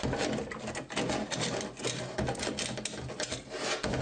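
Stack of automatic-transmission clutch plates (steel plates and friction discs) from a 6R80's forward clutch pack clicking and clattering against each other as they are handled and fanned apart by hand, in rapid irregular ticks.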